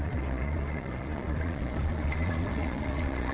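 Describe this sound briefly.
Steam train running: the low rumble of the locomotive and its wagons on the rails, with steam hissing.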